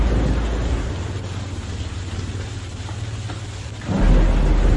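Hailstorm with heavy rain pelting wet paved ground: a dense, steady patter. A deep rumble swells at the start and again about four seconds in.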